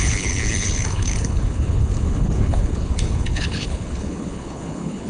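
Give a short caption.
Spinning reel of an ultralight crappie rod being cranked.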